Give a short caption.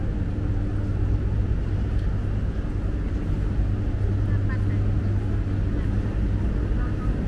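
Steady low hum of an airport terminal hall, with faint distant voices now and then.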